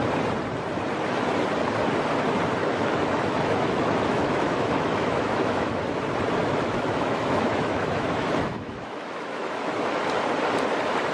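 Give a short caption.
Turbulent mountain river rapids rushing steadily.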